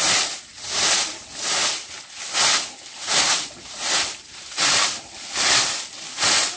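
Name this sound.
broom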